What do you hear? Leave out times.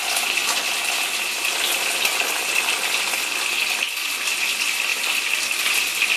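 Boiling water poured steadily from a kettle into a small pan of tomatoes, splashing as it fills the pan, to loosen the tomato skins for peeling.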